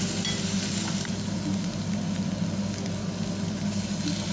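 Haddock fillets sizzling steadily in a non-stick frying pan, with a few short clicks as a spatula lifts them out, over a low steady hum.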